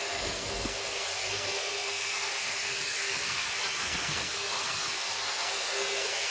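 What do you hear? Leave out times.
Steady hissing noise with a constant low hum underneath, growing slightly louder.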